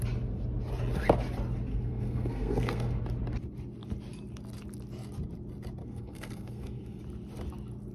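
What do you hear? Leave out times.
Food packaging being handled: paper and plastic crinkling and rustling.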